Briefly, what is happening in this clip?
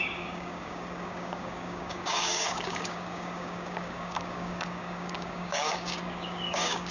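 Small electric motors of a remote-controlled model boat switched on and off in short bursts, the propellers churning the water of a small pool. Brief clusters of high whining tones sound now and then among the bursts.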